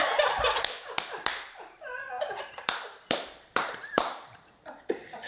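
A group of people laughing hard, with a handful of sharp hand claps scattered through the laughter.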